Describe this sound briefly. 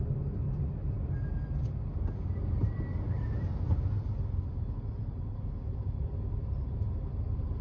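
Interior cabin noise of a Suzuki hatchback driving along a road.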